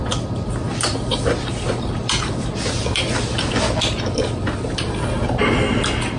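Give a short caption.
A person chewing a shrimp and bacon slider: faint mouth and chewing sounds with scattered small clicks.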